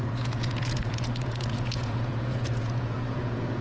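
Plastic packaging crinkling and crackling in the hands in quick bursts, stopping about three seconds in, over a steady low hum.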